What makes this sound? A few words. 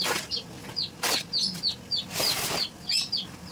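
bird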